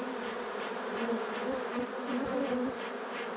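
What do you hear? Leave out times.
Africanized honey bee colony buzzing steadily over the open hive, a dense hum with the buzz of single bees flying close by wavering up and down in pitch.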